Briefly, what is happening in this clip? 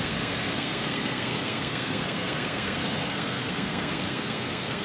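Hurricane winds blowing through tall trees.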